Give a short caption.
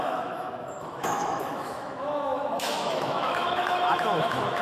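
A small rubber handball slapped by hand and smacking off the front wall and floor again and again during a rally, the hits coming at an irregular pace and ringing in a large indoor hall. Voices call and talk alongside the hits.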